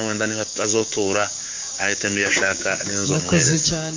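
A person speaking in short phrases with brief pauses, over a steady high-pitched background hiss.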